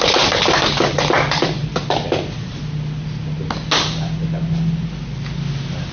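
Applause from a small audience thinning out over the first two seconds into a few scattered claps, over a low steady hum. A single sharp click about four seconds in.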